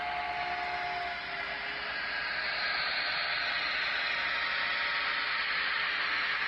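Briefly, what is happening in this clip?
Broadway Limited Imports N scale sound-equipped diesel locomotive running.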